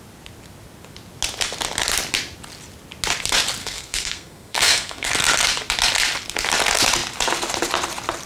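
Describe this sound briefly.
Clear plastic parts bag crinkling in irregular bursts as it is handled, pulled open and shaken out.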